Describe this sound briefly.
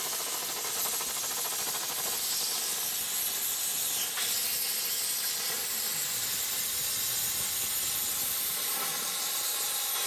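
Plasma cutter arc cutting 16-gauge mild steel on a CNC plasma table: a loud, steady hiss that starts sharply.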